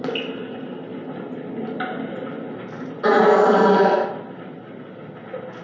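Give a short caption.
Spirit box sweeping through radio stations: steady static chopped by abrupt jumps.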